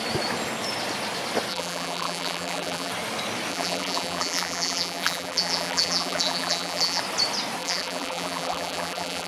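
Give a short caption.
A small stream running under a footbridge, a steady rush of water.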